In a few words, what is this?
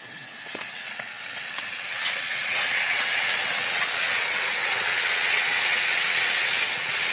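frying fish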